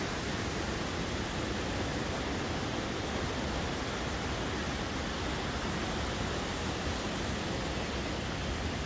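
Fast-flowing river water rushing over and below a waterfall: a steady, unbroken rush of water noise.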